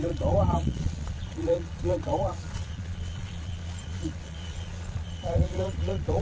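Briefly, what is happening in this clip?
Brief bits of talk over a steady low rumble of wind and walking noise on the microphone, as people walk through harvested rice stubble.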